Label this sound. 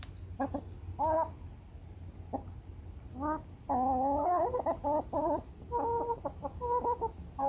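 chicken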